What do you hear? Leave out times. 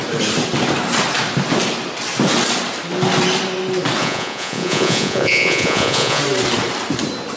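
Indistinct voices of people talking in a room, with a few sharp knocks.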